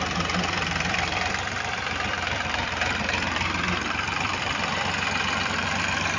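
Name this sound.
tractor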